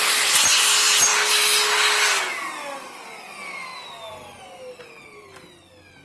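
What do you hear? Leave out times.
A blast of air blown over an inverter welder's circuit board to clear dust.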